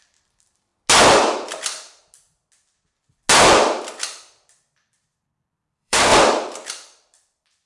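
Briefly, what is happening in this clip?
Seven shots from an LMT Ultramatch straight-pull AR-15 in .223 Remington, fired one at a time at an uneven pace with a longer pause before the last.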